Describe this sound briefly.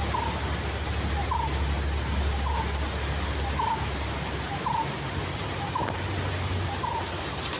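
Steady high insect chorus, cicadas or crickets.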